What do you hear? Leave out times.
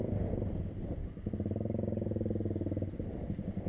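A motor vehicle engine running, its speed and level rising and falling a couple of times.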